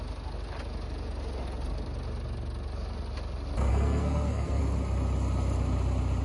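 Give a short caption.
Stihl MS 462 two-stroke chainsaw running at full throttle while cutting through a Douglas fir log.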